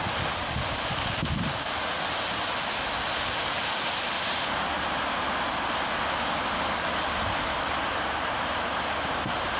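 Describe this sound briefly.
Outdoor forest ambience: steady wind noise with a few soft bumps from handling the camera.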